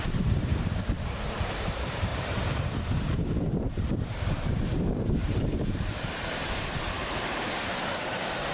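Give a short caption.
Steady rushing of a waterfall, with uneven low gusts of wind noise on the microphone coming and going over it.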